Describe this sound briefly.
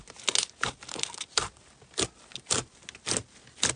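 Slime being squeezed and pressed by hand: a fast, irregular run of small sticky clicks and pops.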